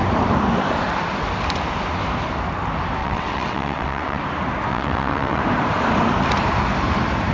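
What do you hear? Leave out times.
Road traffic on a multi-lane freeway: steady tyre and engine noise that swells and fades as cars pass, with a few sharp clicks.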